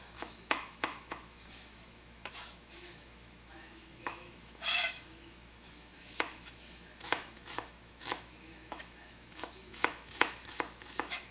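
Chef's knife chopping on a white plastic cutting board: irregular sharp knocks as the blade hits the board, dicing green mango at first and then a small red onion. A brief rushing noise about four and a half seconds in.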